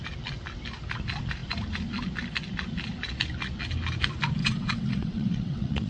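Two-piece jointed wooden wake bait clacking as it kicks back and forth on a steady retrieve: the wooden sections knock together in hard, cue-ball-like clicks, several irregular clicks a second, over a low background rumble.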